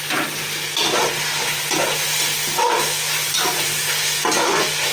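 Stir-frying vegetables and chicken in a nonstick pan: a spatula scrapes and knocks against the pan about once a second over steady sizzling, with a low steady hum underneath.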